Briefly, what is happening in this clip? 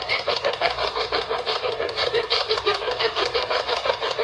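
PSB-11 spirit box sweeping AM and FM together.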